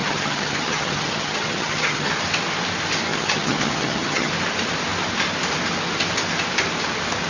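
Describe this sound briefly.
Steady rain shower hissing, with frequent sharp drops tapping on a nearby surface.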